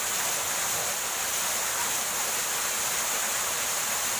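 Waterfall pouring into a rock pool: a steady, unbroken rush of falling water, heavy on the hiss.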